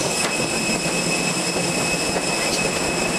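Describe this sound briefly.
Loud, steady engine and machinery noise on an airport apron and inside an apron shuttle bus: a constant high whine over a low hum.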